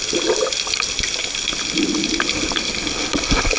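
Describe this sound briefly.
Underwater sound through a camera housing.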